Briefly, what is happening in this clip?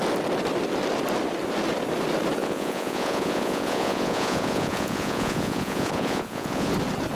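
Strong, gusting storm wind buffeting the microphone over heavy surf breaking on the shore. The noise is loud and continuous.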